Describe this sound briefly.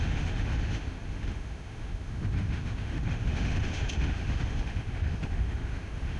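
Wind buffeting the microphone: a gusty low rumble that rises and falls.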